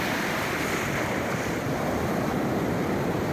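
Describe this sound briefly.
Breaking surf and foaming whitewater rushing around the camera in the shore break.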